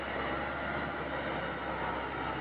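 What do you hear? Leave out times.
Massey Ferguson 385 tractor's four-cylinder diesel engine running steadily under load, driving a grain thresher whose drum and fans whirr along with it in a loud, continuous din.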